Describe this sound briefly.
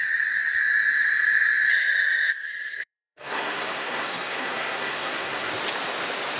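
Forest insects shrilling in steady high tones with a pulsing chorus above.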